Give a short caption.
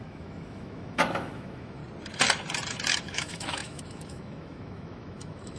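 Metal hardware on a tripod rescue rig clinking as it is handled.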